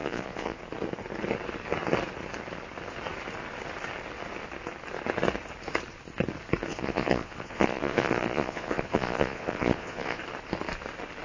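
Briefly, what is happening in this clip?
Heavy rain falling steadily on paving, plants and pond water, thick with the hits of separate drops close by.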